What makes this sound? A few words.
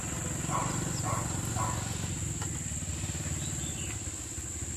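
engine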